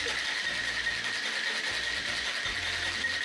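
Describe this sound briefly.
Ice rattling inside a cocktail shaker, a steel tin capped with a mixing glass, shaken hard and fast in an even rhythm to chill the drink.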